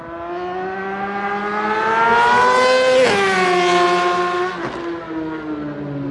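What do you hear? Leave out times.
Litre-class inline-four sport bike accelerating hard down a race track's straight and passing close by.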